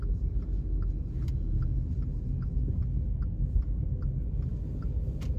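Steady low rumble of a car heard from inside its cabin, the engine and road noise of the car she is sitting in, with faint light ticks above it.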